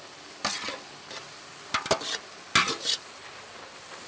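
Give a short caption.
Noodles stir-frying in a wok with a steady sizzle, and a metal utensil now and then clanking and scraping against the pan.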